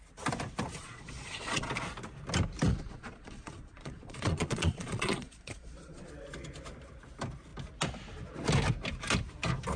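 Plastic dashboard trim around a Mercedes CLA's centre air vents being handled and pried with a plastic trim tool: irregular clicks, knocks and rattles as its retaining clips are worked loose.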